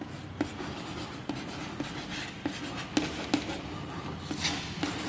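Chalk writing on a chalkboard: scratching strokes broken by a series of sharp taps as the chalk strikes the board.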